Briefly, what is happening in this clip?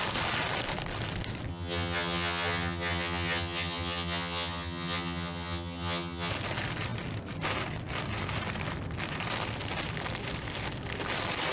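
A plastic courier mailer bag crinkling and rustling as hands handle it, in irregular crackles with many sharp clicks.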